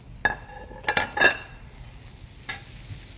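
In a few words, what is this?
sizzling fish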